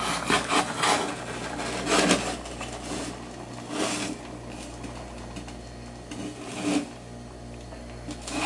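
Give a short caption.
Steady electric hum from an infrared cooking range running under a lidded pot of simmering soup.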